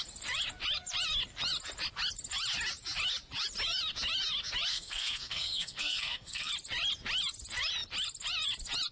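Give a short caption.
Bird-luring recording (suara pikat): a dense, unbroken crowd of rapid high-pitched chirps and twitters from many small birds, played to draw wild birds to a trap.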